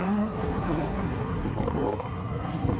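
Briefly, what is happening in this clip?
Motocross dirt bike engines racing close up, revving up and down over and over with throttle and gear changes, the camera bike's own engine loudest with other bikes just ahead.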